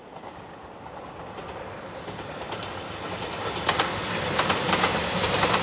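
JR Shikoku 2700 series diesel express train approaching and passing close, growing steadily louder. Its wheels click over the rail joints, faint at first and coming thicker and louder over the last couple of seconds.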